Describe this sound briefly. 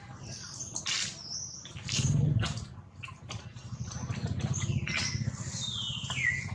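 Small birds chirping over and over in short calls that sweep down in pitch, with scattered clicks.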